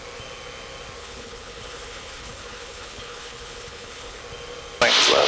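Steady in-cabin drone of a Cessna 152's four-cylinder engine in flight. About five seconds in, a short, much louder burst of a voice cuts in.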